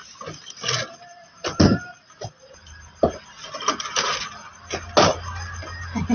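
Sharp knocks and clatters from a game of wheelchair cricket: the ball, bat and wheelchairs. The loudest knock comes about two seconds in and another strong one about five seconds in, with a low hum in the second half.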